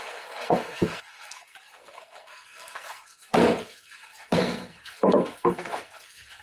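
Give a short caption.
A few scattered knocks.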